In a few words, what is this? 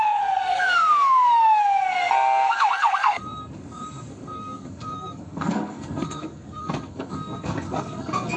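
siren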